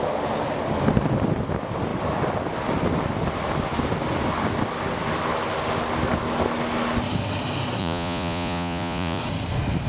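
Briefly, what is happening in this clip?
LCAC military hovercraft's gas turbines, lift fans and shrouded propellers running: a loud, steady noise with several steady low droning tones.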